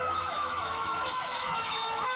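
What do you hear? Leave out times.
Fire engine sirens.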